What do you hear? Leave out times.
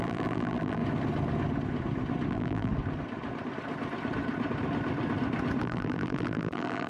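Two-wheel walking tractor's single-cylinder diesel engine running under load, pulling a loaded trailer through deep paddy mud. Its sound changes abruptly a few times.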